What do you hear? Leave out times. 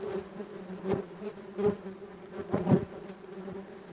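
A swarm of yellow jackets buzzing close around a phone's microphone: a steady drone that swells loudly several times as wasps fly right past it, with frequent sharp ticks throughout.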